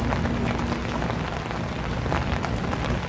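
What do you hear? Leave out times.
Autumn rain falling steadily, with many small drop ticks on surfaces.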